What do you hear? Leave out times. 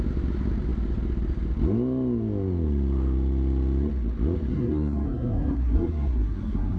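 Kawasaki ZX-10R's inline-four engine on the move.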